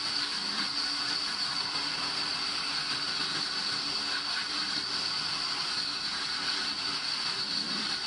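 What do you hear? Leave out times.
Large vertical band saw running with its blade cutting through a round log section: a steady high tone over an even hiss, without pauses.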